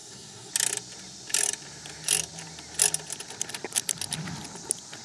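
Hand socket ratchet clicking through repeated strokes, about one stroke every three-quarters of a second, then quicker, lighter clicks later on, as a nut is run down.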